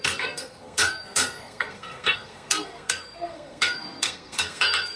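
Blacksmith's hammer striking hot steel on an anvil in a steady rhythm, about three blows a second, each blow with a short bright metallic ring.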